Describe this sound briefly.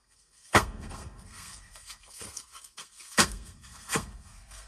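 Split firewood logs clunking against each other as they are handled and stacked.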